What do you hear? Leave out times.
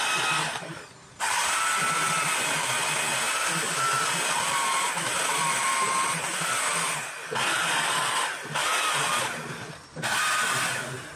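Handheld power carving tool cutting into rosewood.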